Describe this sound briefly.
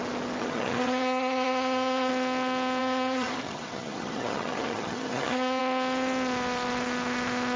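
Electric motor and propeller of a ParkZone T-28 Trojan RC plane, heard from a camera on board: a steady high whine under power. A few times the whine weakens briefly and a rush of air noise swells.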